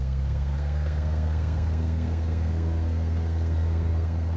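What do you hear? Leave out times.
Piper PA-18 Super Cub's 150-horsepower engine and propeller running steadily as the floatplane rolls along a runway, close to the camera on the wing strut.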